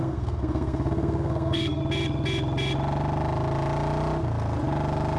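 Royal Enfield Bullet 350's single-cylinder engine running loud and hard under way through a C-bend pipe and free-flow Long Punjab silencer. A vehicle horn beeps four times quickly about two seconds in, and the engine note drops briefly about four and a half seconds in before picking up again.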